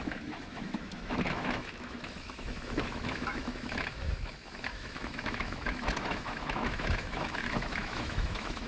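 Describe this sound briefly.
Mountain bike rattling and clattering as it rolls fast down a rough dirt singletrack, tyres crunching over dirt and rocks, with wind buffeting the microphone as a steady rumble.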